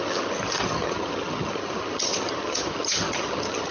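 A few short, sharp clicks and scrapes from a small hot sauce bottle being handled and its cap twisted open, the loudest about three seconds in, over quiet room tone.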